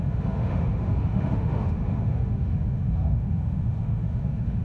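Steady low rumble of a 521 series electric train running along the line, heard inside the carriage: wheels on rail and running gear.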